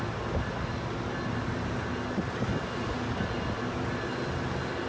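Metrolink commuter train's bilevel coaches rolling along the track: a steady low rumble of wheels on rail with a faint drone and a few light clicks.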